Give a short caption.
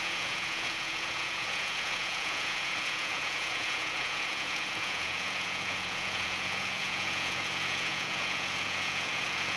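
Box truck's engine running at road speed over a steady hiss of heavy rain and wet tyres.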